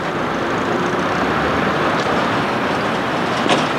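Steady street traffic noise, an even rush of passing cars, with a single sharp click near the end.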